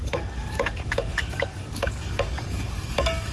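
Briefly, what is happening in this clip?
Knife blade clicking and scraping against a metal baking pan as a pie is sliced in it.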